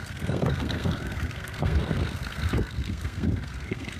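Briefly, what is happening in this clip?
Motorized bicycle's small engine running as the bike rides over rough dirt, with irregular thumps from the bumps and wind rumble on the microphone.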